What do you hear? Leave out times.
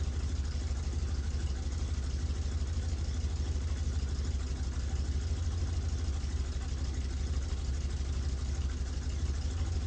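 1986 Chevrolet G30 motorhome engine idling steadily just after a cold start, a low, even rumble.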